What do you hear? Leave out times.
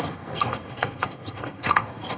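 Young chicks peeping in scattered short, high chirps, with soft clicks and taps as they peck feed inside a plastic-tub feeder.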